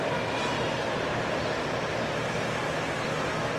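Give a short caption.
Steady rumble of a freight train's last cars rolling away down the track.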